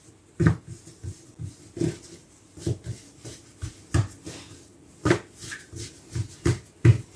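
Hands pressing and patting a ball of soft strudel dough flat on a floured worktop: a series of soft, irregular thumps, about two a second.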